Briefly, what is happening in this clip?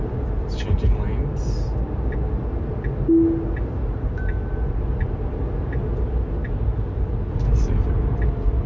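Tesla cabin on the move.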